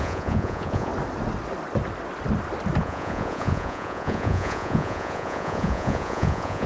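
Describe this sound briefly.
Creek water rushing and splashing around a kayak, with wind noise on the microphone.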